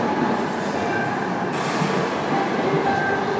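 Steady background noise of a large gym hall: a constant, even rumble with no distinct events.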